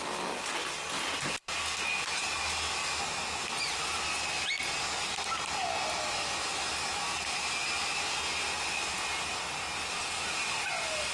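A dog calling from a distance: two short falling whines, about five and a half seconds in and again near the end, over a steady background hum.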